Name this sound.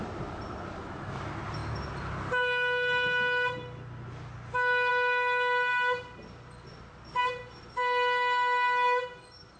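steam whistle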